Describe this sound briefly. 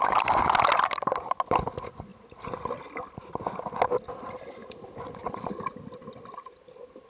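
Underwater sound heard through a camera's waterproof housing: water sloshing in the swell, with many sharp clicks and crackles.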